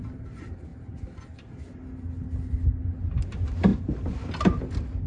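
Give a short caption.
Hands working an LML Duramax fuel filter loose from under the wheel well: scattered light clicks, knocks and rustling as it is unplugged and spun off by hand.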